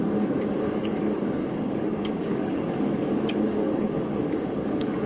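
Pchelotekhnika four-frame radial honey extractor running its automatic cycle, the 12-volt electric drive spinning the rotor steadily at 200 rpm. It is a steady, even whirring with a few faint ticks.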